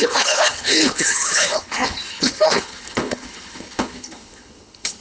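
A boy's wordless vocal noises, pitched and wavering, over the first few seconds, then a few sharp knocks as it quietens.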